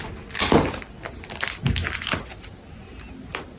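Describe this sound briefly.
Label stickers being peeled off their backing sheet and pressed onto a paper diary page, with sticker sheets and plastic sleeves rustling and scattered light taps and clicks.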